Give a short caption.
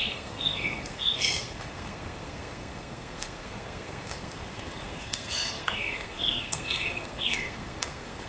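A bird chirping in three short runs of high, sliding notes.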